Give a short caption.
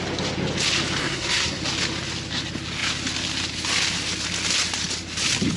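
Corn leaves rustling and crackling as someone walks through a drought-dried cornfield, the stalks brushing against body and camera, with footsteps on dry ground.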